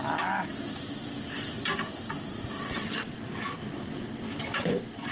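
Raw mutton pieces tipped from a steel bucket into a large aluminium pot of masala. A long metal spoon then stirs the meat and clinks against the side of the pot a few times.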